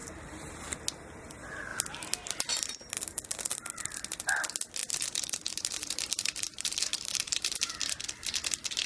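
Mustard seeds crackling and popping in hot oil in a kadai, the pops growing thick and rapid from about one and a half seconds in. A crow caws faintly once or twice in the background.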